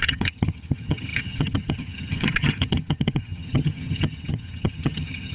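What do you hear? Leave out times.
Mountain bike clattering and rattling over a rough trail: a dense, irregular run of knocks and clicks.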